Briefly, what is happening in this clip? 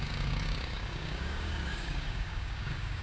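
Motorcycle on the move: a steady low rumble of wind on the microphone mixed with engine noise.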